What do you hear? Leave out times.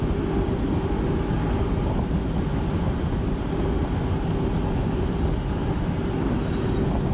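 Helicopter running, a loud, steady rotor and engine noise.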